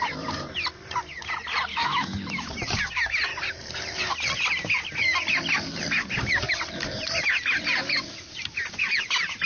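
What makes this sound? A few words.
chicken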